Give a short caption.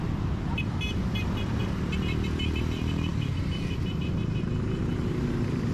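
A large group of motorcycles riding past, their engines running together in a steady rumble.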